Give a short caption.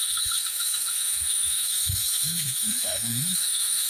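Steady high-pitched insect chorus, with scattered low thumps and knocks from handling close by.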